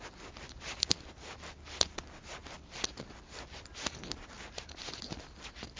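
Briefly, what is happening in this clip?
Irregular crackling and scraping rustle, the handling noise of a handheld phone microphone rubbing as its holder walks along the pavement.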